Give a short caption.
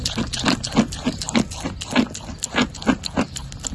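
Young goat chewing pieces of apple.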